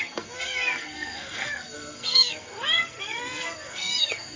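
Kittens mewing over and over: many short, high-pitched calls, each rising and falling in pitch, several voices overlapping.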